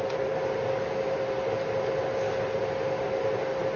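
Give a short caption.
A steady room hum with one constant mid-pitched tone, like a fan or air conditioner, with a few faint, scattered snips from scissors cutting Velcro.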